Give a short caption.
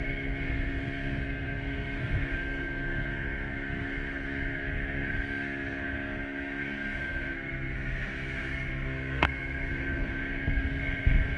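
Small fishing boat's engine running steadily under way, holding one even pitch.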